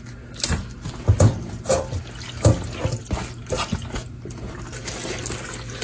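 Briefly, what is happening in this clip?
Plastic wrap being torn and peeled off foam trays of raw chicken livers, crinkling and rustling.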